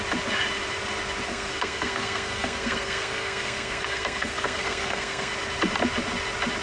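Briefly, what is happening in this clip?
Scattered computer keyboard and mouse clicks, single or in small clusters, as numbers are typed into fields, over a steady background hiss with a faint hum.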